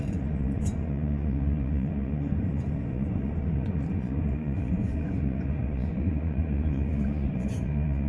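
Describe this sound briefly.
Steady low rumble of a Boeing 777's jet engines running as the airliner is pushed back from the gate.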